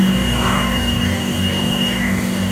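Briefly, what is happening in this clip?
A steady low hum with a thin high-pitched whine.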